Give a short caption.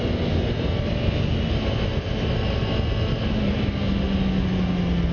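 2008 Kawasaki ZX-10R's inline-four engine running at speed on track, heard from the bike with heavy wind rush over the microphone.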